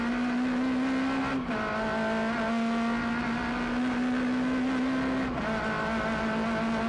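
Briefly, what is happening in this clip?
Suzuki Swift GTi rally car's 1.3-litre four-cylinder engine heard from inside the cabin: idling steadily.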